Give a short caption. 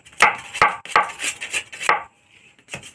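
Machete chopping into a fire-roasted bamboo tube to split it open.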